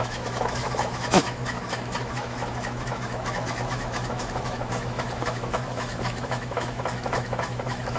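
Plastic-coated whisk beating thick béchamel sauce in a saucepan: a quick, even run of scraping strokes, with a steady low hum underneath and one sharp click about a second in.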